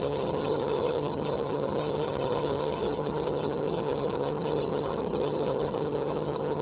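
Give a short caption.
Multi-head ultrasonic quilting machine running: a loud, steady mechanical noise, with a thin, steady high-pitched whine over it.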